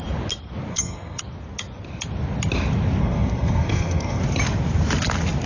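A hammer striking stone, metal on rock: six evenly spaced sharp blows, about two a second, each with a short high ring, then a few softer, irregular knocks, over a steady low rumble.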